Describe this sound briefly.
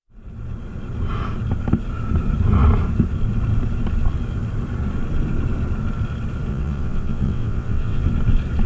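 Wind buffeting the microphone of a camera on a moving bicycle, a dense rumble that flickers unevenly.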